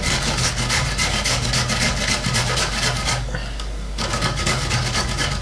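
A carrot being rubbed up and down a stainless-steel box grater, making quick, rhythmic rasping strokes. The strokes break off for under a second a little past halfway, then start again.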